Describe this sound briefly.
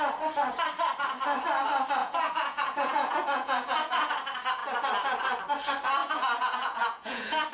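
Two people laughing continuously.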